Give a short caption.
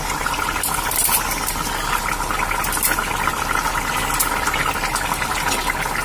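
Thick curry simmering and bubbling in an iron kadai, while a steel ladle stirs it, clinking and scraping against the pan again and again.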